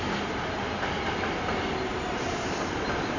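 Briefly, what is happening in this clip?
New York City Subway R62A train running along elevated tracks, with steady wheel and rail rumble and clicking over the rail joints.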